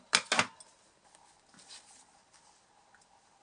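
Two quick, sharp clacks about half a second in, from a hard object knocked on the craft desk, followed by faint handling of card stock.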